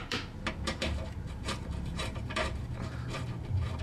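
A run of sharp, irregular metallic clicks and light scraping, quickest in the first second: a screw being started a couple of threads by hand into the transmission through the steel oil pan, with tool and metal knocking lightly together.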